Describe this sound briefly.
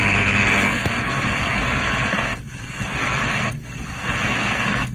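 Eton Field BT Grundig Edition radio's speaker hissing with AM medium-wave static while it is tuned up the band. The sound cuts out briefly about a dozen times, each time the set steps to a new frequency.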